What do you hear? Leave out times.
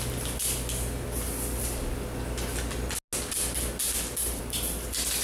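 Paper receipts and banknotes rustling and crackling as they are handled and pressed onto skin, over a steady low hum.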